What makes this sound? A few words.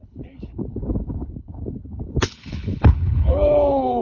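air rifle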